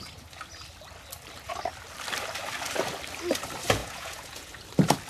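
Water dripping and splashing from a large fishing net being hauled and lifted through a muddy pond, with a couple of sharper splashes in the second half.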